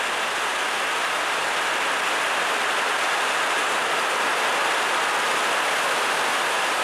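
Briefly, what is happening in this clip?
Heavy rain falling steadily, a dense even hiss, with runoff pouring off a metal roof edge.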